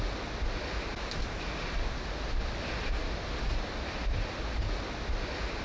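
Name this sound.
wind noise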